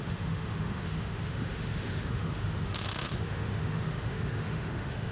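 Outdoor waterside ambience: a steady low rumble with faint, quickly repeated high chirps, and a brief harsh rattling sound about three seconds in.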